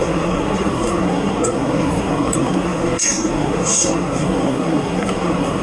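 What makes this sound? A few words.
fork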